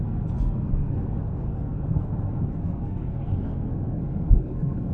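Inside the cabin of a 2003 Mercedes C200 Kompressor cruising on a wet road: a steady low rumble of tyres and its supercharged 2.0-litre four-cylinder engine, with a sharp thump about four and a half seconds in.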